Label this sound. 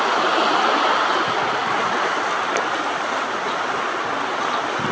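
wind and waves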